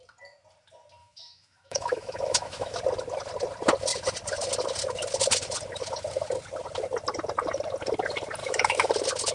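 Automatic transmission fluid pouring from a Toyota Prius C's transaxle drain hole into a drain pan as a steady splashing stream. It starts suddenly about one and a half seconds in, after a few faint small knocks.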